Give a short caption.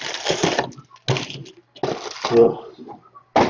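Crinkling and tearing of trading-card pack wrappers and the shuffle of cards in the hand, in a string of short rustling bursts.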